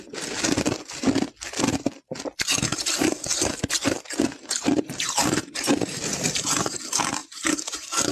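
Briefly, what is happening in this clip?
Slushy ice being chewed and crunched close to a clip-on microphone: a dense run of crackling bites.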